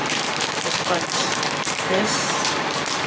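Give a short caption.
Packaging of a brownie-mix kit being opened and handled.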